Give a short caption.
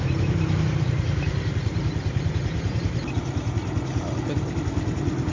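Honda Future 125's single-cylinder four-stroke engine idling steadily, with an even, rapid low pulse and no revving.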